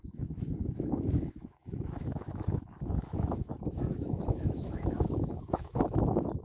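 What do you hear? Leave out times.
Wind buffeting the microphone.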